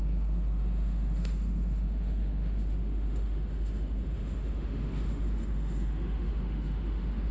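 Generator on a water-utility service truck running steadily, a constant low engine hum.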